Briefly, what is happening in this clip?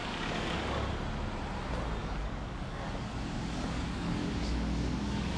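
Street traffic: vehicle engines running and passing in a steady low rumble.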